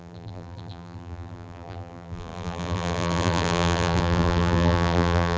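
Vehicle noise that swells up about two and a half seconds in and then runs on steadily, over a low rumble. There are a few faint high chirps in the first second.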